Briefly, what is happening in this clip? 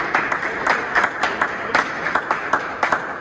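Indoor court sport in a hall.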